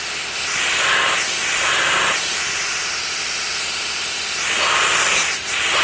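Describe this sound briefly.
Belt grinder running while the bevel of a coil-spring steel knife blade is ground on the abrasive belt, a steady grinding hiss.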